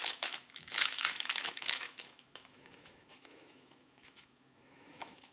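Foil trading-card booster pack wrapper crinkling as it is torn and peeled open, for about two and a half seconds. Then a few faint clicks as the cards are flicked through.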